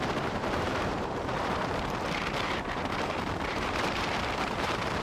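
Strong wind buffeting the microphone: a loud, steady rumble of noise with no distinct events.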